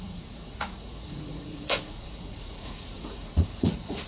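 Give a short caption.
Handling noise from a Canon EOS 600D DSLR.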